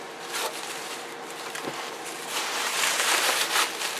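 Plastic bubble wrap crinkling and rustling as it is pulled and handled, louder in the second half.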